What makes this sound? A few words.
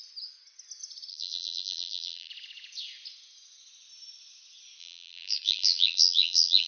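chirping wildlife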